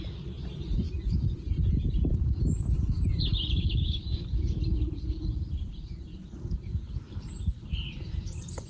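Small birds chirping now and then over a gusting low rumble of wind on the microphone.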